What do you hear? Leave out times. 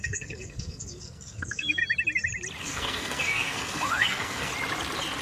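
Songbirds chirping and singing in quick repeated trills.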